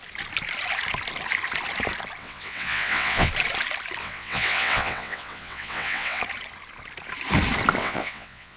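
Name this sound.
rowing oars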